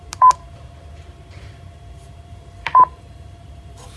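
Mindray BeneHeart D3 defibrillator's keys being pressed to start its routine user test. Each press gives a click and a short beep, twice, about two and a half seconds apart.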